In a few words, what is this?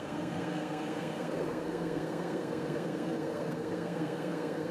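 power tools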